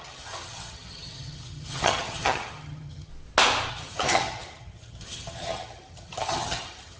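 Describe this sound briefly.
A series of short sliding swishes and rustles as wooden practice swords are drawn from and slid back into a scabbard and the two kneeling partners move on the mat.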